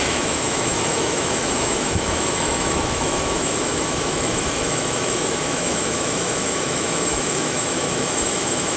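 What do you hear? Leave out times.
Steady whine and rush of a parked Boeing 737's auxiliary power unit running, with a thin high whine held throughout.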